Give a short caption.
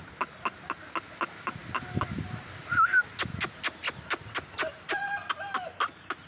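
Aseel chickens making short clucks and calls.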